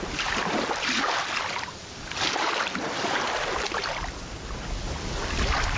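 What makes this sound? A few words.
ocean waves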